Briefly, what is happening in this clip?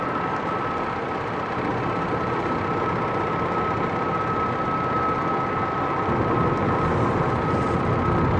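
Car cabin road noise at highway speed: a steady rumble of tyres and wind.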